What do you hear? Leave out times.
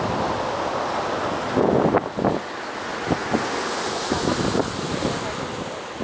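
Wind blowing across the microphone over a steady rush of ocean surf.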